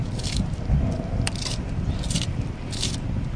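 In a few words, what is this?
knife cutting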